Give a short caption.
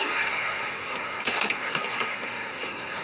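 Water running into an aluminium cup, with clinks and knocks of the cup against other things, and a couple of brief children's voices.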